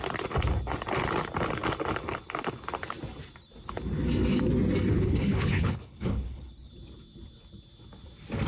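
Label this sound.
snack bag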